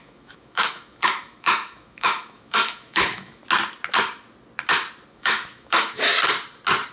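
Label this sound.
spoon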